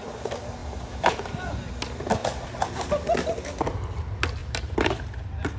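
Skateboard wheels rolling on concrete with a steady low rumble, punctuated by several sharp clacks of the board hitting the ground.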